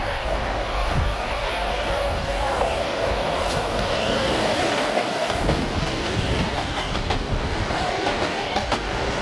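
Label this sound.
passenger train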